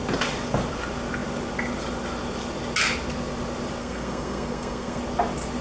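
Light clicks and clinks of utensils and a steel saucepan being handled at a stovetop, one sharper clink a little past halfway and another near the end, over a steady low hum.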